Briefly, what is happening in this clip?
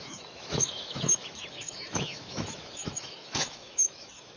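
Coal tits calling at a cliff nest: a steady run of very high, thin chirps, with scattered soft clicks.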